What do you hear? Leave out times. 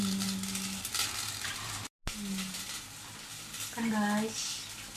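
Meat sizzling on a yakiniku grill plate, a steady hiss with small crackles, with a few short voiced sounds over it.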